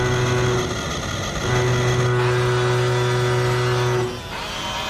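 Remote-control toy dump truck on crawler tracks running as it drives forward: a steady mechanical hum that breaks off for about a second near the start, comes back, and stops near the end.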